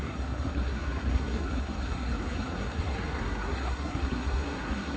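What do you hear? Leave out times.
Citroën Jumper's 2.0 BlueHDi four-cylinder turbodiesel idling steadily.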